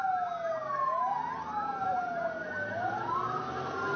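Two vehicle sirens wailing together, their pitches sweeping slowly up and down and crossing each other, over a low engine hum.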